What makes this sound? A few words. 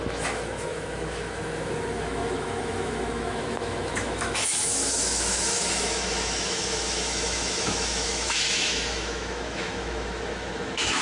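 toilet flush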